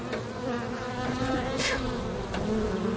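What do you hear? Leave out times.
Black flies buzzing around the microphone, several wavering hums overlapping.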